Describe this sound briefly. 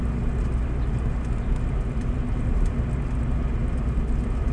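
Car engine and road noise heard from inside the cabin while driving: a steady low rumble.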